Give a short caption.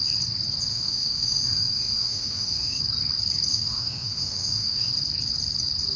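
Steady, high-pitched insect chorus: one continuous shrill drone at a single pitch, with a faster pulsing trill just above it, over faint low background noise.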